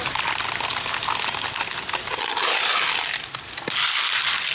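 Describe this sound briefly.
Metal spoon stirring a drink in a plastic cup: quick, irregular clinks and taps against the cup wall.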